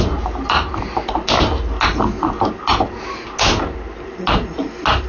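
Hand hammer blows on a burnt-out generator stator, about nine sharp, irregularly spaced strikes with a few lighter taps in the middle, knocking out a part seized fast by melted plastic.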